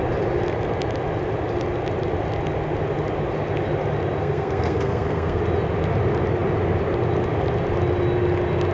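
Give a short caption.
Jet engines of taxiing airliners, a Boeing 767-300 among them, running at low taxi power.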